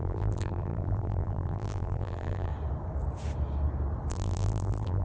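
Desert cottontail nibbling dry, frosty brush: scattered small crunches and clicks over a steady low rumble.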